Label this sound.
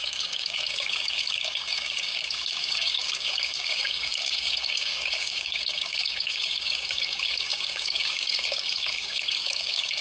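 fountain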